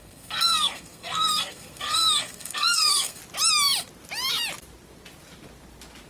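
Kitten meowing six times in quick succession, each a short high-pitched meow that rises and falls in pitch.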